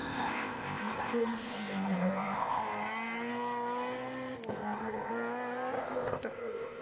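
Renault Clio Cup rally car at full stage pace: the engine note wavers and dips as it slows for a bend, then climbs hard as it accelerates away, shifting up twice with a short drop in pitch each time.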